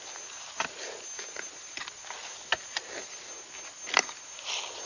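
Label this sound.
shovel digging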